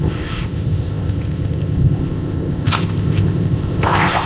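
A small motor running steadily with a low hum, with a sharp knock about two and a half seconds in and a brief scraping rustle near the end.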